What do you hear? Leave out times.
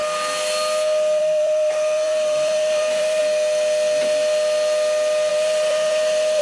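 Canister vacuum cleaner running steadily: its motor gives a high, even whine over the hiss of air drawn through the hose and floor nozzle.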